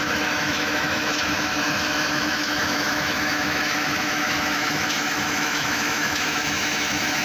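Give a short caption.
Belt-driven stone flour mill (chakki) grinding wheat, a steady hum, powered by an old single-cylinder Ruston Hornsby diesel engine.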